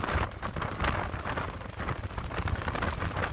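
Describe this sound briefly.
Gale-force wind buffeting the microphone over the continuous rush of heavy storm surf.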